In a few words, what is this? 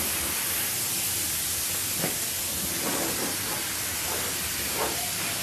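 spray gun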